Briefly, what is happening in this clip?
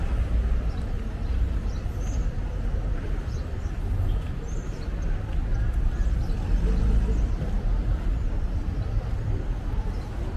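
Outdoor street ambience on a walk: a steady low rumble with faint distant traffic and voices.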